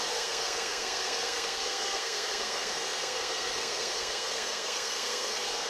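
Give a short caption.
A steady rush of strong blown air, with a long grey T-shirt flapping in the airflow.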